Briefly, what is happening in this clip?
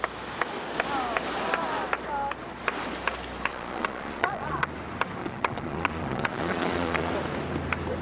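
Water rushing and splashing along the hull of a boat under way, with wind on the microphone and many sharp ticks.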